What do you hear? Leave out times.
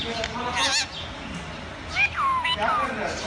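A green parakeet making several short calls that slide in pitch.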